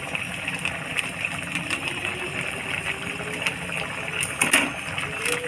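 Gravy simmering in a kadai, a steady hiss, with a metal spatula scraping and clinking against the pan now and then, most strongly a little before four and a half seconds in.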